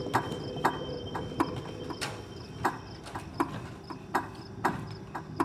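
Rhythmic sharp clicks, about two a second, over a steady low drone.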